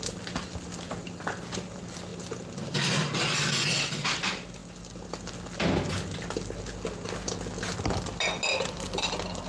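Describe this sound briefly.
Beaten eggs sizzling in a small nonstick frying pan, with a plastic spatula pushing and scraping them around the pan.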